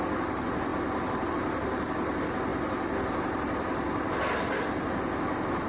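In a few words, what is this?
machinery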